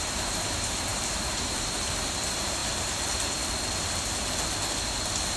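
Heavy rain falling steadily in a thunderstorm, an even hiss with no thunder clap, and a faint steady high tone on top.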